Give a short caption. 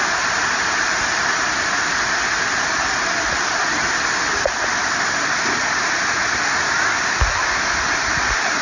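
Tall waterfall falling freely onto rocks: a steady, even rush of water.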